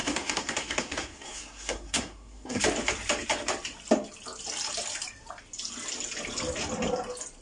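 Water running and splashing in a stainless steel sink as a cooker hood's metal mesh grease filter is rinsed, with scattered knocks and clatters of the filter against the sink.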